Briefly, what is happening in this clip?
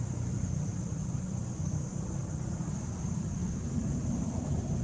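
Steady outdoor background: a continuous high-pitched buzzing hiss over a low, even rumble, with no distinct calls or knocks.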